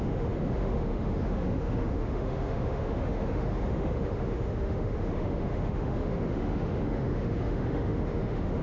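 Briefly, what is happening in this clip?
Steady rushing noise of a moving vehicle, road and wind noise heaviest in the low end, with wind on the microphone.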